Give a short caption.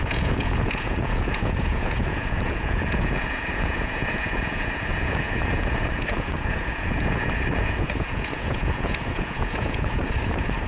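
Wind rushing over the microphone of a camera mounted on a racing bicycle at riding speed, mixed with the tyre and road noise of a pack of road bikes. A steady rumble with scattered crackles of wind buffeting.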